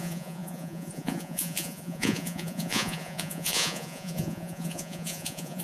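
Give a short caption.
Wood fire crackling in a fireplace.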